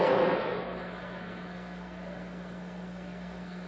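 The echo of an amplified voice dies away over the first second, then only a faint steady low hum with quiet background hiss remains.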